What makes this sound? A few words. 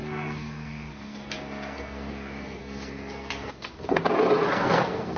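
drain pan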